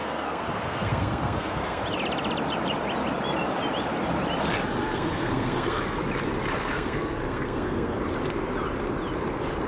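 Riverbank ambience: a steady wash of wind and water noise, with a faint high-pitched ticking repeating about four times a second. There is a stretch of rustling about halfway in, and a few light clicks near the end.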